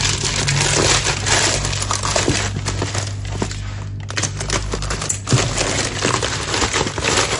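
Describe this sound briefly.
Thin black plastic shipping bag crinkling and rustling as it is pulled off a cardboard box by hand, with a few sharper clicks.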